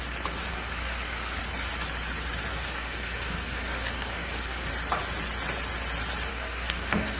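Sliced sausage, mushrooms and peppers frying steadily in a stainless-steel pan, with sauce being ladled in. A light knock about four and a half seconds in and a few more near the end come from the utensils and pan.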